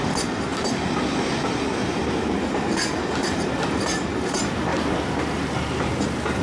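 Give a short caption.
Diesel train running past on jointed track, a steady rumble with wheels clicking over the rail joints at an even pace.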